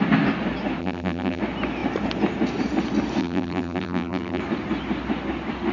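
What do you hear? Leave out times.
Freight train of covered hopper cars rolling away, a steady rumble of wheels on rail that fades throughout, with regular clicks as the wheels cross rail joints.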